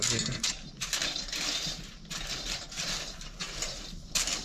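Roasting Katush nuts rattling and clinking against an iron wok as they are stirred with a stick. The clatter is densest in the first second and then thins to softer, scattered clicks.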